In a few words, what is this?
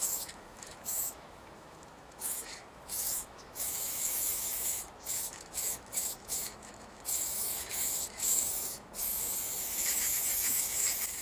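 spray paint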